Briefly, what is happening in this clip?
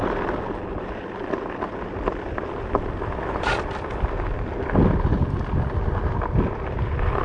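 Rumbling road noise of a one-wheeled board ridden over bumpy hard-packed dirt, with heavier jolts now and then and scattered small clicks.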